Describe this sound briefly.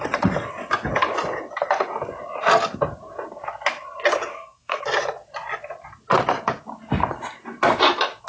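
Hand screwdriver tightening the mounting screws of a plastic ceiling lampholder into a plastic electrical box: irregular clicks, scrapes and small knocks as the screws turn and the fixture is handled.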